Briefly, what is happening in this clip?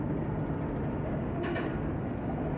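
Steady low rumble of vehicle traffic.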